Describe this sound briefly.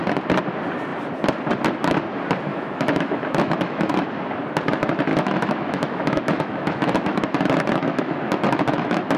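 Aerial fireworks display going off in a dense barrage.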